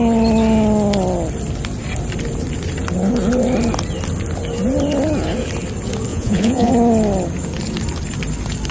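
Cats meowing repeatedly: about five drawn-out meows, each rising then falling in pitch, the first the longest. Scattered short clicks sound under the meows.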